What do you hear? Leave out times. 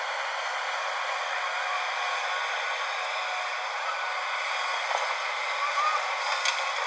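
A JCB tracked excavator working.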